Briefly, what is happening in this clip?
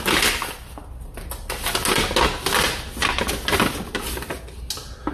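A folded paper instruction leaflet rustling and crinkling as it is handled, unfolded and turned over, in irregular bursts of rustles.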